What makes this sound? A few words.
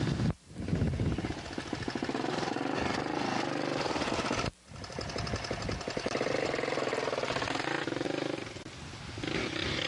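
buggy engine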